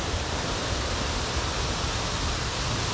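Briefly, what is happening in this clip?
Steady rush of falling water from a waterfall. The noise is even throughout.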